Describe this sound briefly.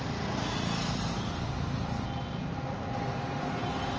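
Street traffic on a busy road: motorcycles and other vehicles passing in a continuous drone.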